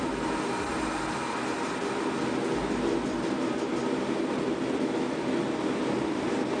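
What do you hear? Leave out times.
Gas-fired ribbon burner forge running with its forced-air blower.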